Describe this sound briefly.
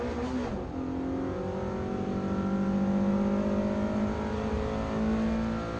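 Toyota MR2 race car's engine heard from inside the cockpit, running hard at high, mostly steady revs. Its note falls and climbs again several times as the car slows for corners and picks up speed.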